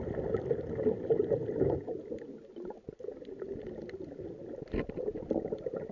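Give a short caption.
Muffled underwater noise picked up by a camera in a waterproof housing.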